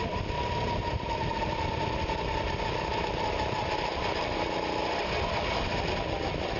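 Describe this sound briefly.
Go-kart engine running at speed. Its pitch climbs gradually.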